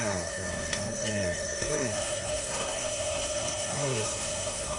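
Scale RC crawler's electric motor and gearbox whining in short throttle bursts, rising and falling in pitch about three times as the truck climbs a dirt slope, over a steady high hum.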